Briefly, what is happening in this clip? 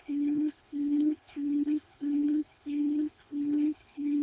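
Barred buttonquail's booming call.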